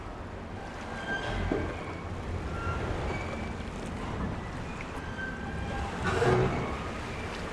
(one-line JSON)
{"title": "Lisbon, Portugal - waves with metallic harbour", "date": "2017-03-06 22:04:00", "description": "Waves crashing against the shore with a mettalic harbour creeaking in the background. Tejo river, Lisbon. Recorded with the onboard XY mic of a Zoom H6.", "latitude": "38.71", "longitude": "-9.14", "altitude": "1", "timezone": "Europe/Lisbon"}